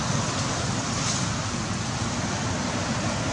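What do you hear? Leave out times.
Steady low rumbling background noise outdoors.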